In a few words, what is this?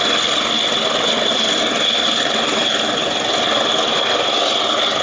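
locomotive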